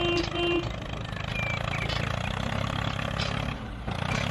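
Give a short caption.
A tractor engine runs steadily with a low rumble.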